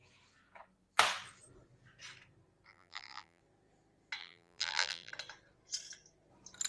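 Steel bolts clinking and tapping against an aluminum intake manifold as they are set into its bolt holes, with one sharp metallic knock about a second in and a run of quicker clinks in the second half.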